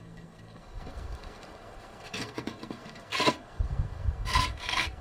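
Ceramic parts inside a small kamado grill's firebox scraping and grating against each other as they are handled, in several short rasping strokes in the second half, the loudest about two-thirds through.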